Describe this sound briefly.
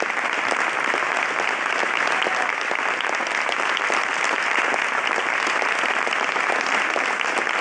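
Audience applauding.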